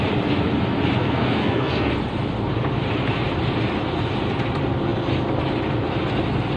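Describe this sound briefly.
Truck engine running steadily, heard from inside the cab while driving slowly, with a low even hum and road noise.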